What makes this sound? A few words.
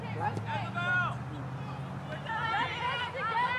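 voices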